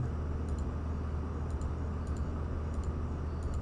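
Computer mouse clicking: a series of light clicks at an uneven pace as letters are picked one by one on an on-screen keyboard, over a steady low electrical hum.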